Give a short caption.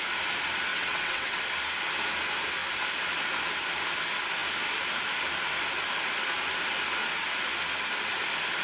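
Small electric kitchen chopper running at full speed, blending the boiled soup vegetables with their water.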